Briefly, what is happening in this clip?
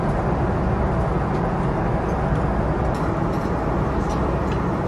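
Steady roar of an airliner cabin in flight, deep and even.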